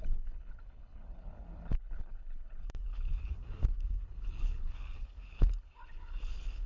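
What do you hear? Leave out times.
Mountain bike ridden fast over a dirt trail, heard from a rider-worn action camera: heavy wind rumble on the microphone over tyres rolling on dirt and the bike rattling.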